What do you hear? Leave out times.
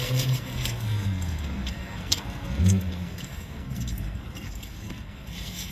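Eating sounds of chewing and handling food, heard as scattered short clicks and smacks over a low steady rumble, with two brief low hums from a person.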